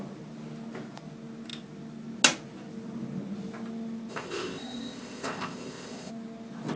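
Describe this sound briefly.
Otis traction elevator car stopped at a floor.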